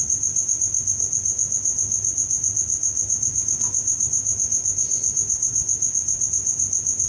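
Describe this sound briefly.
An insect trilling steadily on one high pitch with a fast, even pulse, like a cricket, over a faint low hum.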